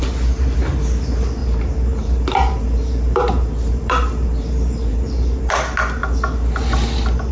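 About six sharp knocks and clinks at irregular intervals, a few with a short ring, over a steady low hum.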